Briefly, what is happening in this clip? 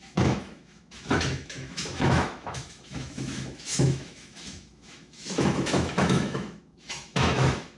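Irregular knocks, clicks and clatter of metal clamps and wood being handled and set against the boat's side, with a couple of longer scraping sounds.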